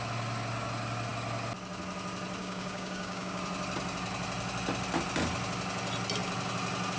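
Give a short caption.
Peugeot 206 1.4 diesel engine idling steadily, with a few sharp clicks.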